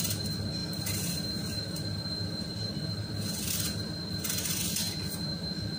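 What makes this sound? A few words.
knife peeling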